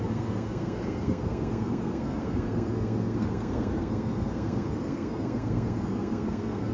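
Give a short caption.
Sagami Railway 8000 series electric train at a station platform: a steady low rumble and hum.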